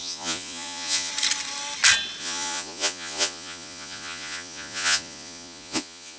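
The MiniDV tape mechanism of a Canon XH A1 HDV camcorder ejecting a cassette: a motor whirs for about a second, then a loud clack as the cassette holder pops up, followed by a few lighter clicks as the tape is handled and lifted out.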